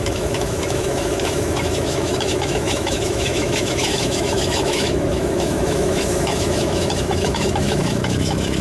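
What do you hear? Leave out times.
A metal spatula scraping and tossing fried rice around a large aluminium wok, over the steady sizzle of the frying.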